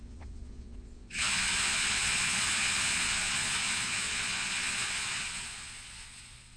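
Automatic game feeder going off: its spinner motor hums while the spinning plate flings feed out in a dense rattling spray. The spray comes in sharply about a second in and fades away over the last two seconds.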